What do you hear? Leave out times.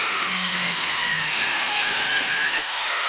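Handheld corded power saw cutting lengthwise along a wooden plank, a steady loud whine and rasp whose pitch dips and recovers as the blade bites into the wood.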